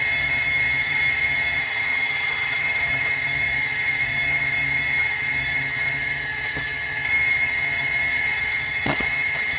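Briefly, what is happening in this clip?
Industrial sewing machine running.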